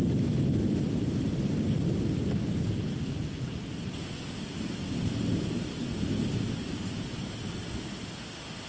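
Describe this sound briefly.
Long rolling thunder from a nighttime thunderstorm.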